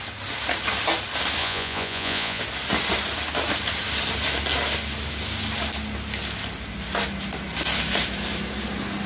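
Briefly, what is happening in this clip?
Plastic air-cushion packaging crinkling and cardboard boxes being handled and opened, in scattered crackles and knocks over a steady low hum.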